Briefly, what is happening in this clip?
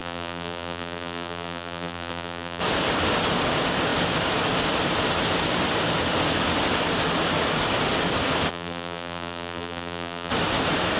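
Grotto Falls, a waterfall close by, pouring over the rock ledge and into its plunge pool: a steady, even rush of water.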